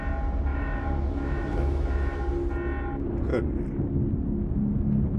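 Film soundtrack: a pitched horn-like tone sounding in repeated pulses for about three seconds, then a sharp click and a low steady rumble.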